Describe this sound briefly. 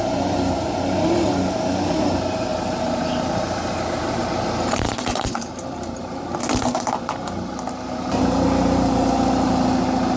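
Car engine running at crawling speed while its tyre rolls over and crushes plastic objects, with several loud, sharp cracks as they break.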